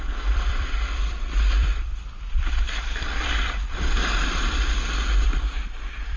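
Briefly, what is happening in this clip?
Wind noise buffeting the microphone during a fast snowboard descent, with the board's edge hissing and scraping over packed snow.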